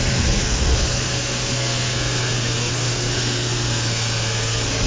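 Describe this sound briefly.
Outboard motor of a small boat running at speed, with water rushing past the hull.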